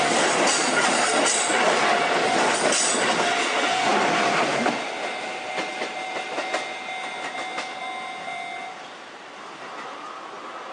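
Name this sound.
train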